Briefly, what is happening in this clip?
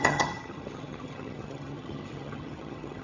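A stainless steel pot of creamy liquid simmering on an electric stovetop, a steady bubbling hiss.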